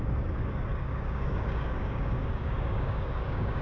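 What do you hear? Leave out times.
A heavy engine running steadily.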